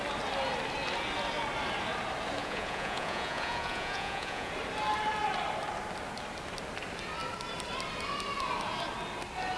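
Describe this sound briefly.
Indistinct voices talking in the background, with no words clear enough to make out.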